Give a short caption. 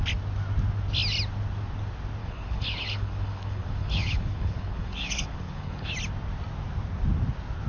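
Eastern bluebird fledglings calling at the feeder.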